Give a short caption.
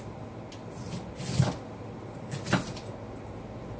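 Kitchen knife chopping a red onion on a wooden cutting board.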